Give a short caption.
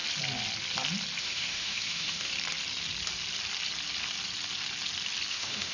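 Marinated field-rat meat frying in hot oil in a nonstick pan: a steady sizzling hiss.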